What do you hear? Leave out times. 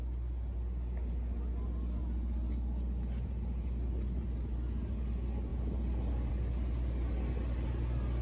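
Steady low hum of an idling vehicle engine.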